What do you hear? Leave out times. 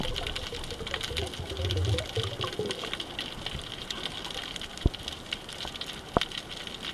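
Underwater sound picked up by a camera in its housing.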